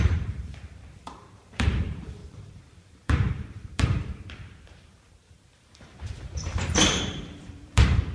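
Basketball bounced slowly on a wooden gym floor, four single bounces a second or more apart, each echoing through the hall. About six and a half seconds in comes a sharper, ringing knock, then one more bounce near the end.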